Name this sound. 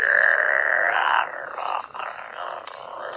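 voice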